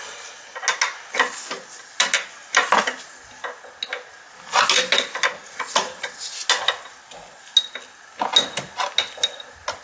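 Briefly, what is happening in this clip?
Irregular metallic clinks, taps and short scrapes: a wrench and copper bleed tube being worked at an oil burner's fuel pump bleed port over a plastic catch jug, while the pump's oil flow is checked.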